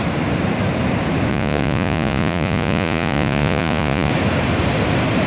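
Ocean surf: rows of waves breaking and foam washing up onto a flat sandy beach, a steady rushing noise.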